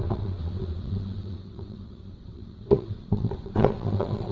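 Light clicks and knocks of hands handling a Spellbinders Platinum 6 die-cutting machine as its crank handle is tightened on. Faint fiddling at first, then a quick scatter of small clicks and knocks in the second half.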